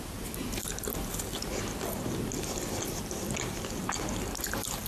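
Eating potato wedges: soft, irregular chewing and biting with scattered small mouth clicks.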